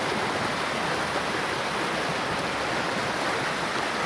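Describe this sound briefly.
Stream rapids.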